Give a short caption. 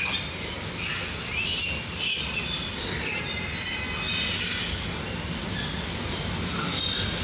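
Piglets suckling a sow squeal and squeak in short, high, wavering calls.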